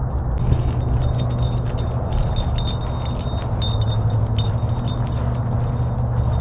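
Light metallic jingling and tinkling, irregular and scattered, over a steady low hum.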